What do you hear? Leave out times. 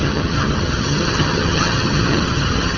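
Small waves breaking and washing up on a sandy beach, mixed with wind rushing over the microphone; the rushing swells and eases in slow surges.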